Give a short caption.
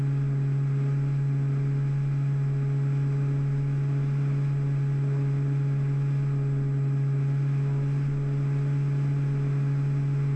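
Electric motor and three-blade pusher propeller of a Finwing Penguin FPV plane droning at a steady pitch, heard from the onboard camera.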